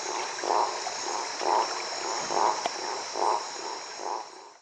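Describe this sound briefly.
Gladiator tree frog (Boana boans) calling.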